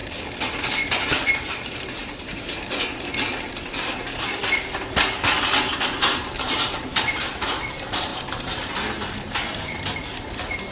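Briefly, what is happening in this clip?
Wire-hoop kinetic sound sculpture tumbling across paving stones, clattering and clinking irregularly throughout, with short ringing tones.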